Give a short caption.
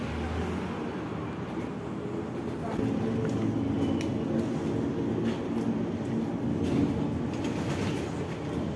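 ZiU-682G trolleybus heard from inside the passenger cabin while driving: steady running noise with a motor hum whose tones drift slowly in pitch.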